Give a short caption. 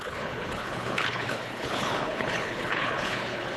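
Youth ice hockey on an indoor rink: skate blades scraping the ice and sharp knocks of sticks and puck, with indistinct children's and adults' voices calling out, over a steady low hum.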